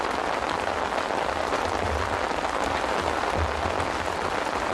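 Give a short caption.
Steady rain falling on a tent, heard from inside the tent: an even hiss of rain dotted with individual drop ticks.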